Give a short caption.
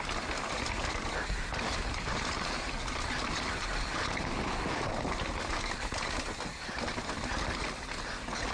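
2018 Santa Cruz V10 downhill mountain bike ridden fast over roots and rocks: tyres rumbling on the dirt and the bike rattling with many small knocks and clatters, with a steady low rumble underneath.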